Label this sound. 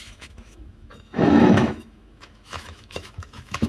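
tearing bread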